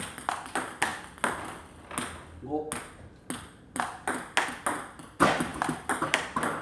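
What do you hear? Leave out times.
Table tennis rally.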